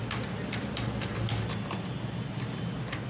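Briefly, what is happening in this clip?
Keys of a Logitech K230 wireless keyboard clicking as a password is typed.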